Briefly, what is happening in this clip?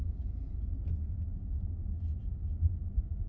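Steady low rumble of a car driving on a paved road, heard from inside the cabin.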